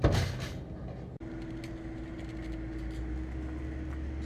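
A loud knock about a quarter second in, as a plastic oil jug is handled in a pickup truck bed, followed by a brief rattle; then a steady low vehicle engine hum.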